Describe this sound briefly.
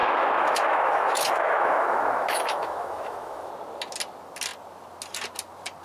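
A single high-powered rifle shot.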